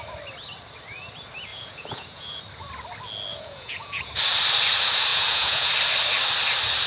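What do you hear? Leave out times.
Field insects keep up a high-pitched trilling chorus with a fast pulsing chirp.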